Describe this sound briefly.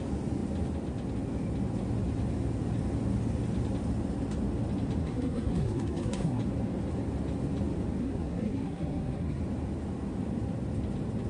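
Mercedes-Benz bus driving along a road, heard from the driver's seat: a steady low drone of engine and tyre noise whose engine note rises and falls a little.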